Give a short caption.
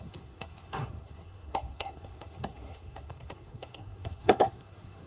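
Small plastic scoop scraping and clicking in a clear plastic container of crushed topping.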